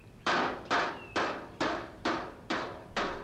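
Steady hammer blows, about two a second, starting about half a second in, each sharp strike followed by a brief ring-off.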